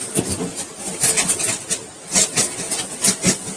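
Stiff plastic bristles of a nail brush scratching and dabbing over miniature french fries on paper, a run of faint, short, uneven strokes that come closer together in the second half.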